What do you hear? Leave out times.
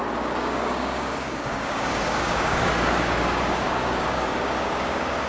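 A smart fortwo driving at road speed: a steady engine hum under tyre and wind noise.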